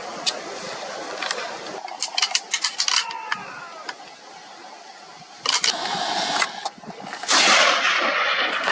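A single rifle shot fired at a wild boar, loud and sudden about seven and a half seconds in, followed by a fading echo. Before it come a quick run of sharp clicks and a few single cracks.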